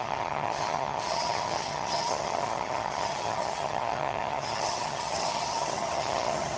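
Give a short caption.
Running noise inside a Kawasaki–CRRC Sifang C151B metro train travelling between stations: a steady rumble and roar of wheels on rail, with a fainter high hiss that swells and fades several times.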